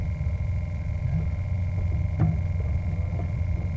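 Steady low engine rumble with a thin, steady high whine over it, and a short knock about two and a half seconds in.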